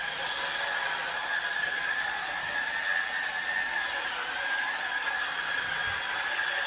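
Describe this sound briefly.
Hurricane Spin Scrubber's electric rotary brush spinning against wet shower floor tile and grout: a steady high motor whine over a scrubbing hiss, its pitch dipping slightly now and then as the brush is pressed into the tile.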